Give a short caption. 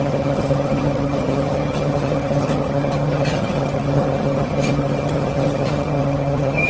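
Tram interior: a steady rumble and electrical hum, with a few faint clicks.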